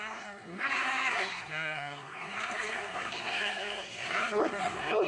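A flock of sheep bleating, many wavering calls overlapping one another, with a few short, loud, sharp calls near the end.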